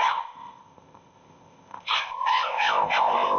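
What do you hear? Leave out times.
Dogs 'talking' in long, high-pitched whining howls whose pitch keeps wavering up and down. They come in four separate bouts broken by short silences.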